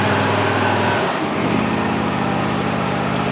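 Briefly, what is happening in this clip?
Scag zero-turn mower's engine running steadily while the mower is driven into the shop, freshly cold-started.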